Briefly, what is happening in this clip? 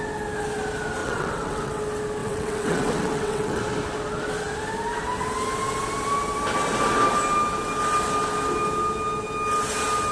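Electric drive motors of a steel rebar rolling mill whining over a steady hum.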